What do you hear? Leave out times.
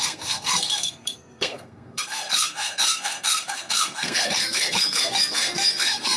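Hacksaw cutting a mild steel bar clamped in a vise, in quick back-and-forth strokes, heard in several separate stretches.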